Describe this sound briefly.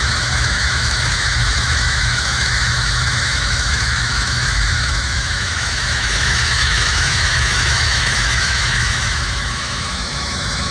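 HO scale model train, a Roco electric locomotive hauling passenger cars, running on track with a steady whirring hiss of motor and wheels.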